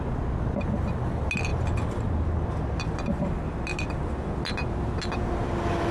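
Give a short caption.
Glass bottles clinking lightly now and then, about ten small separate clinks at irregular intervals, over a low steady hum.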